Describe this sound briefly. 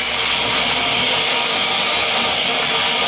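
A workshop power tool running without a break, a steady rasping hiss throughout.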